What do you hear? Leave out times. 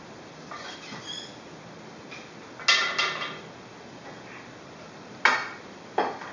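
Intermittent sharp knocks and clinks of wooden dowel rods and quarter-round strips being handled against the aluminium extrusion of a homemade mesh-stretching frame, about eight in all.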